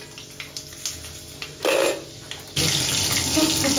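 Seeds and green chillies hitting hot oil in a kadai: a sharp knock a little under two seconds in, then a loud, steady sizzle that starts suddenly near the three-second mark and keeps going.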